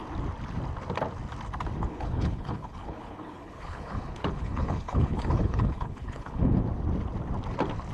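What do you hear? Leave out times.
Wind buffeting the microphone over the water as a sweep-oar rowing shell is rowed under way, with the rush of water along the hull and a few sharp knocks scattered through.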